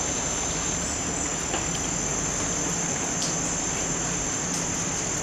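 Rainforest insects keeping up one steady, high-pitched buzz. It cuts off shortly before the end, when a low steady hum comes in.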